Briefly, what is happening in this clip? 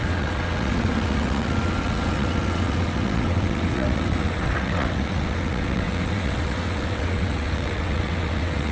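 Heavy diesel engines of hydraulic excavators and rigid dump trucks running.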